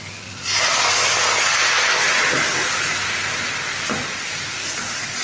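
Milk hitting a hot non-stick pan of ghee-roasted semolina and banana and sizzling: a sudden hiss about a second in that slowly dies down. A wooden spatula taps faintly as it stirs.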